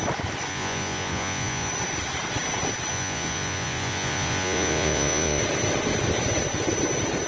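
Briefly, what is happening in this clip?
Low rumble of a gas tanker's and its escort tug's engines close by, mixed with wind buffeting the microphone.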